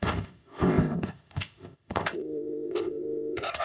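AT&T VideoPhone 2500 being handled with a few knocks and clatters, then its steady two-tone dial tone for just over a second. The dial tone cuts off as touch-tone keypad beeps start near the end.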